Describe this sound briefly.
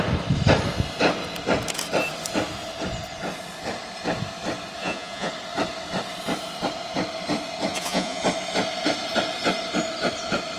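GWR 2800 class 2-8-0 steam locomotive No. 2807 pulling away with its train: a run of exhaust beats that quicken as it gathers speed, over a steady hiss of steam.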